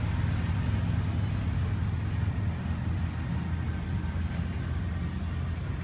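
Cargo riverboat's engine droning steadily: a constant low hum with an even rush of noise above it.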